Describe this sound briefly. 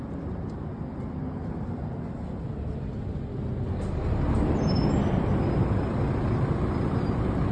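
Volvo B9R coach's rear-mounted diesel engine idling.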